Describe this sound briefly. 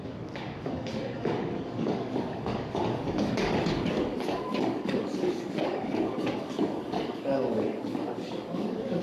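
Ice hockey play in an arena.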